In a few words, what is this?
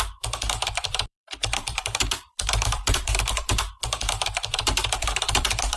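keyboard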